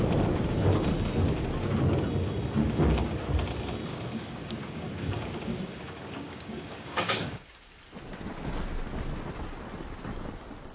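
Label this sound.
thunderstorm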